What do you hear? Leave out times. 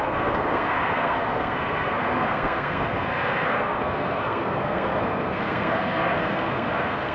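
Jet engines of a Boeing 737 airliner running steadily as it rolls along the runway.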